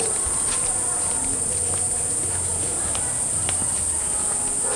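Steady high-pitched chorus of insects, with a few faint clicks.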